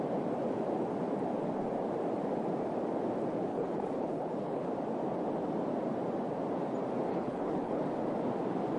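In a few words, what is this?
wind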